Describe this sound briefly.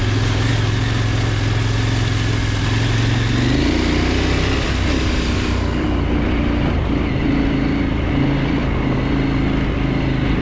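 KTM 890 Adventure R's parallel-twin engine running under way.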